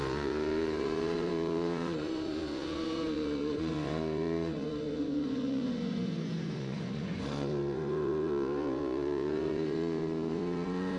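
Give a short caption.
Mini GP race bike's small engine at racing speed, heard from on the bike: the revs climb and fall again and again, dipping at gear changes and when braking for corners. A rush of wind runs underneath.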